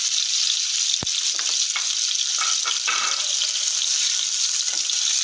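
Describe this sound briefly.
Hard-boiled eggs sizzling steadily as they shallow-fry in a little hot refined oil in a nonstick frying pan.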